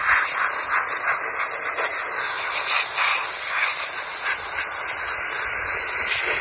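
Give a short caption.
Compressed air hissing steadily through a gravity-fed Harbor Freight soda blasting gun as it sprays baking soda onto a rusty cast iron base, stripping the surface rust.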